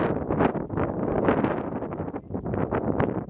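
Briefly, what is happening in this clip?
Wind buffeting the microphone: a loud, uneven rush that surges and dips in gusts.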